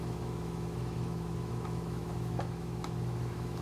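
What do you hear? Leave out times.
A few sharp plastic clicks as push-pin fasteners are pried out of a car's front air dam with a trim tool.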